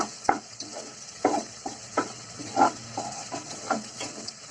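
A spatula stirring and scraping scrambled egg masala frying in oil in a non-stick pot, with a short scrape every half second to a second over a steady sizzle of hot oil.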